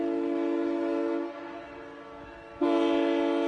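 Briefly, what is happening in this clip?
Nathan Airchime K3HA three-chime train air horn blowing a run of long, loud chord blasts with short breaks between them, the chord changing a few times.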